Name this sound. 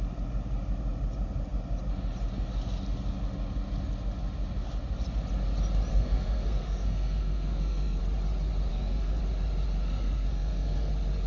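rumble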